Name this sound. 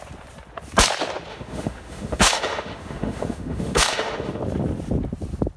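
rifle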